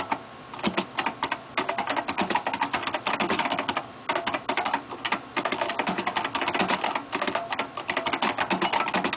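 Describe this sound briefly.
IBM Model M buckling-spring keyboard (part 59G7980, made by Lexmark in 1993) being typed on quickly: a dense run of sharp clicks, one for each keystroke.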